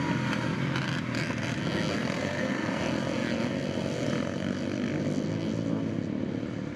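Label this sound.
motocross bike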